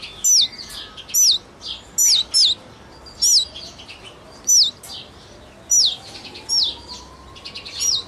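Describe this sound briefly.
Canary fledgling calling.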